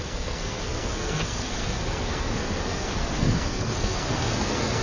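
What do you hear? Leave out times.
Steady rushing of a rocky mountain stream and its small cascades, with a low rumble on the microphone.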